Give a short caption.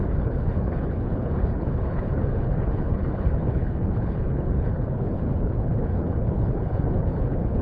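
Distant ocean surf on a low-tide beach: a steady, low rushing wash of small waves breaking offshore, with no separate wave crashes standing out.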